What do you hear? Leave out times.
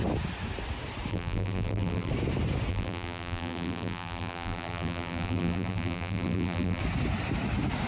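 Strong wind buffeting the microphone in uneven gusts, over the steady wash of heavy surf.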